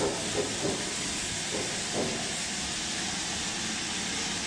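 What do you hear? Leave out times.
Steam escaping from a standing steam train in a steady, loud hiss.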